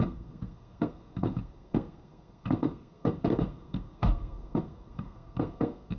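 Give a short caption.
Fireworks going off close to the launch site.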